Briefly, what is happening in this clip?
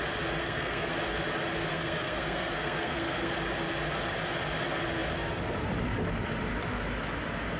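Steady rumble and wheel-on-rail noise of an Amtrak Auto Train sleeping car rolling at speed, heard from inside the room.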